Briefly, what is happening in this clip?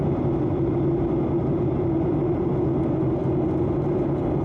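Steady cabin noise of a Boeing 737-800 in flight, heard beside the wing: the CFM56-7B turbofan engines running with a constant low hum under the rush of air past the fuselage.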